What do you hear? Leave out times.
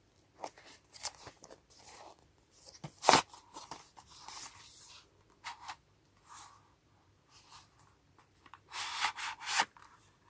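Hands handling a cardboard earphone box and its black plastic insert tray, pulling the tray out and working the earbuds loose.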